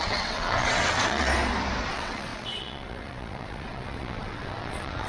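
City street traffic on a rain-wet road: a vehicle's tyres hiss past in the first two seconds, then the noise settles to a quieter steady traffic hum.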